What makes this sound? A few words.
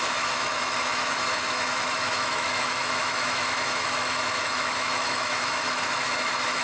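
gas burner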